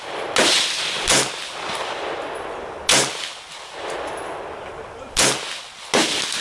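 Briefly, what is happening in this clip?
300 Blackout AR-style pistol firing subsonic rounds.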